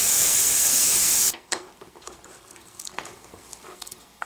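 Hair dryer blowing with a high whine, switched off suddenly about one and a half seconds in. Then faint scattered crackles and ticks as the adhesive front film of the HMI panel is peeled back by hand.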